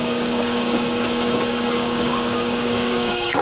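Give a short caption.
A steady electrical hum, with a few faint scratches and taps of a pencil and hands working on a sketchbook page.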